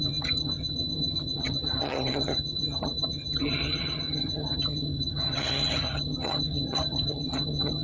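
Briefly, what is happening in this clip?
Close-up eating sounds of dhido and chicken curry eaten by hand: soft chewing clicks and mouth noises, with about six louder smacks spread through. A constant high-pitched whine sits under them.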